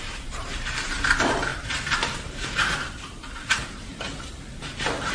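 A cut-open cardboard toilet paper tube being rolled tighter by hand: faint, irregular rustling and crinkling of the cardboard, with a few small clicks.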